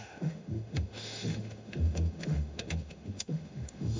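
Light clicks and small knocks from handling a network patch cable as it is plugged back into the switch, with a short rustle about a second in and one sharp click near the end.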